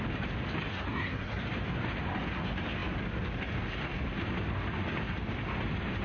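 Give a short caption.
Freight cars of a passing manifest freight train rolling by at close range: a loud, steady rumble and rattle of steel wheels on the rails.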